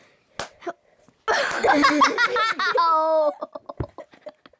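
A child laughing loudly for about two seconds, starting one and a half seconds in, then trailing off into short breathy bursts, after two short clicks near the start.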